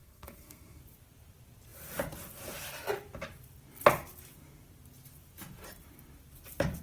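Large chef's knife slicing through a raw beef roast on a plastic cutting board, with a few sharp taps of the blade on the board, the loudest about three and a half seconds in. The sound cuts off suddenly near the end.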